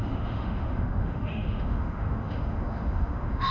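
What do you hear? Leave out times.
Wild birds chirping faintly and intermittently.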